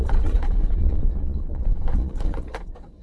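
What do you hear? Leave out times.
Vehicle driving over a rough, unpaved track.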